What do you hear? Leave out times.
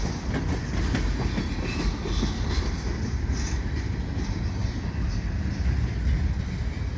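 Freight train passing close by.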